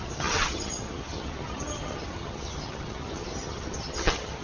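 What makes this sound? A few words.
digging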